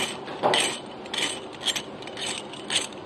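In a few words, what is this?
faucet mounting nut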